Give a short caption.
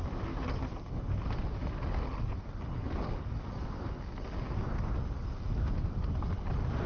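Wind rushing over an action camera's microphone and tyres rolling over dirt as a Trek Slash 9.9 enduro mountain bike descends at speed without braking, with a few brief knocks from bumps in the trail.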